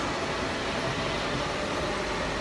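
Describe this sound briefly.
Passenger train at a station platform: a steady rumble and hiss with a faint, even whine.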